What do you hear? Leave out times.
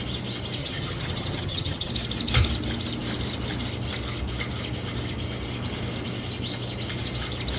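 Fine 1500-grit stones of a Wicked Edge guided sharpening system stroked along a knife's edge: a faint, steady rasping rub, with a couple of light clicks.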